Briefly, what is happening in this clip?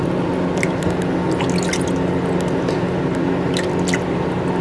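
Water in a shallow bathtub being scooped and poured by hand.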